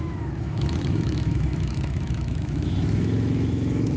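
Several cruiser motorcycles rolling past at low speed with their engines rumbling. Near the end one comes up close and grows louder.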